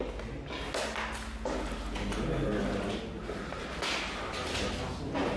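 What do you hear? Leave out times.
Footsteps and several sharp knocks on a debris-littered floor, with people talking quietly between them.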